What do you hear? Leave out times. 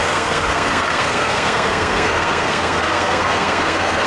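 Heavy diesel construction machinery running steadily together: a Cat 963 track loader and a crawler-mounted drilling rig.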